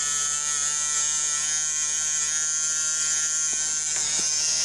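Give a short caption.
Small brushed DC motor from an old Black & Decker electric screwdriver running free on 2.4 volts from a bench power supply, with no gear or load on its shaft: a steady electric whine with a hissing buzz over it.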